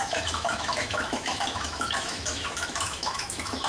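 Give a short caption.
Water poured from a plastic PET bottle into a PVC drain box, filling the lower reservoir of a homemade quail waterer.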